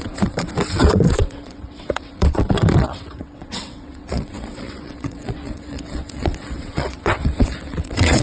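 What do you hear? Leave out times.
Clear packing tape being cut and ripped off a corrugated cardboard box, and the box being pulled open and pressed flat: irregular scraping, tearing and rustling of tape and cardboard, with a faint steady hum underneath.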